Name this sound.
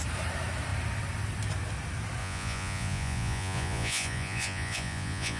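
screwdriver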